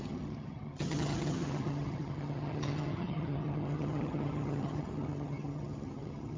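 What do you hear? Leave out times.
Bruscella Fireworks aerial shells bursting in a display.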